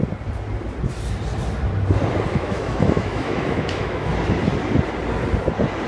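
Steady low rumble in a subway pedestrian tunnel, growing fuller about one and a half seconds in, with scattered short knocks.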